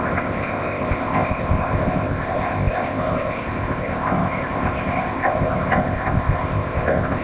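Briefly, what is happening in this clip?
River water rushing out under the steel gates of a movable dam as they are being lowered, a steady rumbling roar.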